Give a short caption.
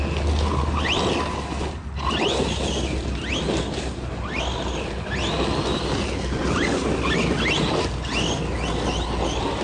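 Losi Lasernut RC truck's electric motor whining up and down in pitch again and again as it accelerates and lets off, with the tyres scrabbling over dirt.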